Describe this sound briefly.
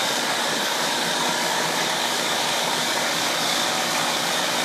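Backhoe loader's diesel engine running steadily as the machine moves forward.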